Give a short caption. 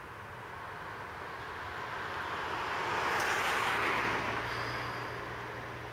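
A vehicle passing close by.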